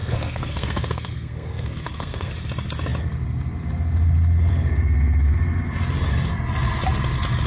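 Airsoft guns firing in rapid automatic bursts, a fast rattle of clicks, over a low wind rumble on the microphone that swells in the middle.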